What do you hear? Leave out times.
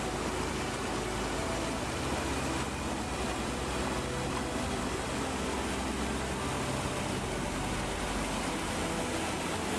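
Steady rushing of a forest stream and waterfall pouring over rocks.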